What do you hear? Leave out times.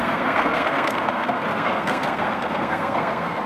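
Loud, steady crowd noise: many voices shouting and talking at once, blending into a dense wash with no single voice standing out.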